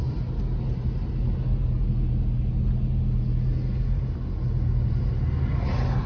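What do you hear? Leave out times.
Car interior road noise while driving on a wet road: a steady low rumble of engine and tyres.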